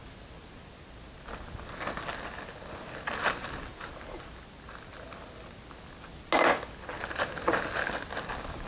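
Light handling noises: rustling and small clicks, with one sharp knock or clack about six and a half seconds in, then more light clicks.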